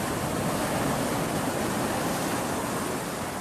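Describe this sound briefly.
Ocean surf.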